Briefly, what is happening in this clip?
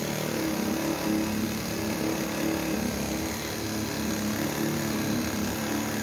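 Cordless battery reciprocating saw cutting through a wooden log.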